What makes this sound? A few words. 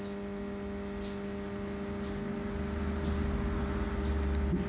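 electrical hum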